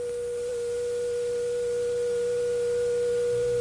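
A steady television test tone, a pure note held at one pitch with a faint higher overtone, of the kind a station broadcast with its test pattern before signing on.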